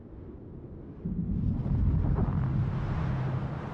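Snowstorm wind on a film soundtrack: a steady rush of wind that swells about a second in and carries a deep rumble beneath it.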